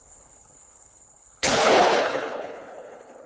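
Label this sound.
rifle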